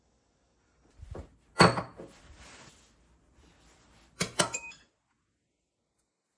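A single knock about two seconds in, then a quick cluster of clinks with a short ring as a metal spoon scoops and taps soft food from a glass container into a small ceramic bowl.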